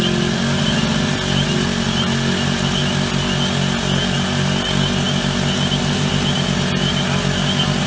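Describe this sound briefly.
Side-by-side UTV engines running steadily, the engine speed rising and falling slightly now and then.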